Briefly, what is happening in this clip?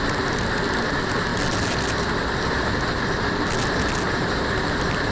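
Marinated liver pieces sizzling steadily in hot oil in a nonstick wok, with a few light clicks of a spatula against the pan.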